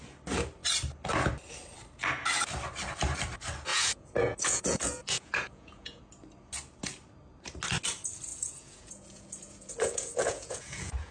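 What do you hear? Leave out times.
Kitchen knife cutting chicken breast, bell pepper and avocado on a wooden cutting board.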